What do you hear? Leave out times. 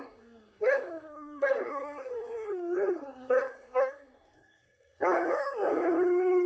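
German Shepherd howling in long calls that glide and waver up and down, breaking into quicker yelping notes, in several bouts with short pauses between.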